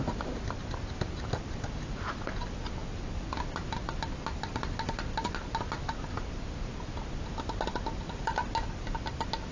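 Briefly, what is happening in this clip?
Fingernails and fingertips lightly tapping and scratching a Sakuma Drops steel candy tin: quick, soft clicks in clusters with short pauses between.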